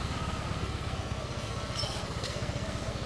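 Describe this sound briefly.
Small motorbike engine running steadily at low revs, a fast even pulsing hum.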